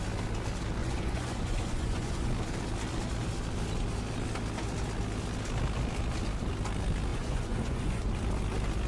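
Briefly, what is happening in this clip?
Mahindra Arjun 555 DI tractor's four-cylinder diesel engine running steadily under load while a Shaktiman 6-foot rotavator's blades churn through dry soil.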